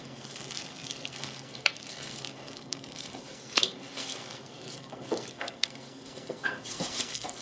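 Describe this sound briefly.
Kitchen food-preparation noise: irregular bursts of scraping and rustling.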